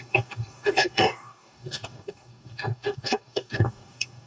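Irregular light clicks and taps of a small screwdriver working at the metal clock dial ring on a Bakelite radio cabinet, prying the ring loose; the sharpest click comes about a second in.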